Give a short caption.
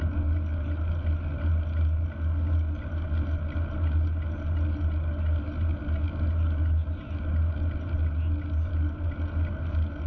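Steady, loud rumble of wind buffeting and tyre noise picked up by a GoPro mounted on a mountain bike's handlebar while riding on asphalt.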